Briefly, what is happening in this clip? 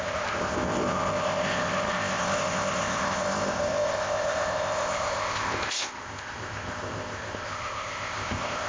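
Komatsu D41P-6 crawler dozer's diesel engine idling steadily.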